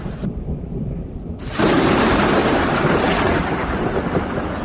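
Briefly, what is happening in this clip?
Thunderstorm.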